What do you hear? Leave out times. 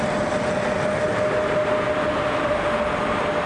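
Class 103 electric locomotive hauling passenger coaches slowly into the platform, its running noise growing steadily louder as it approaches and passes close by, with a steady whine throughout.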